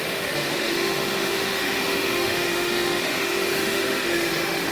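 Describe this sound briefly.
Upright vacuum cleaner running steadily with a constant motor hum as it is worked over a very dirty carpet, picking up grit.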